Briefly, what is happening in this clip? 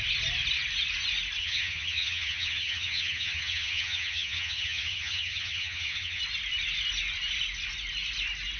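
Continuous dense chirping of many small birds, a steady high-pitched chorus with no pauses.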